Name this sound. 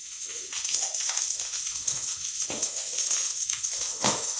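water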